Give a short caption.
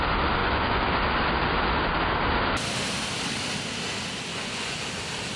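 Waterfall crashing over boulders: a loud, steady rush of white water.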